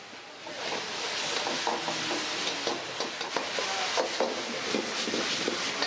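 Meat stir-frying in a wok over a high gas flame, sizzling loudly from about half a second in. A metal ladle scrapes and clanks against the wok over and over as it tosses the food.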